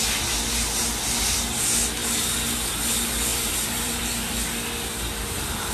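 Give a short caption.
Water from a garden hose spraying over a horse's wet coat, a steady hiss. A faint steady hum sits underneath.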